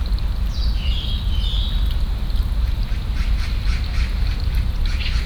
榕園, Jinhu Township - Birds singing
Birds singing, In the park
4 November 2014, ~17:00